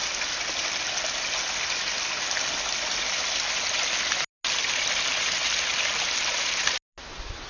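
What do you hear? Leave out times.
Small rocky mountain stream rushing and trickling over stones, a steady watery hiss.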